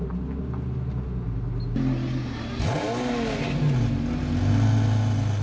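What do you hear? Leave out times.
Lamborghini Murciélago V12 engine idling with several blips of the throttle.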